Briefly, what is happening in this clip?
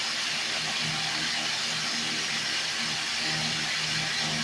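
Aquarium air pump and filter running: a steady hiss of air and water.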